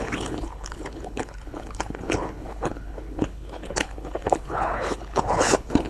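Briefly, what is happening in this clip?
Close-miked mouth sounds of a person biting and chewing bread: many short, irregular clicks and smacks.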